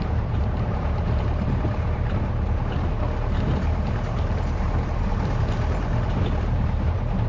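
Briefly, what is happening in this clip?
Off-road vehicle driving along a rough, muddy dirt track, heard from on board: a steady low rumble of engine and road noise.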